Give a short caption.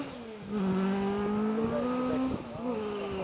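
Historic rally car's engine running hard on a gravel stage as the car drives away.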